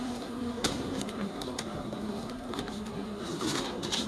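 Hands laying raw chicken breasts on a foil-lined baking sheet: scattered light crinkles and clicks of the aluminium foil and soft handling noises of the meat, busiest near the end. A steady low hum cuts off about a second in.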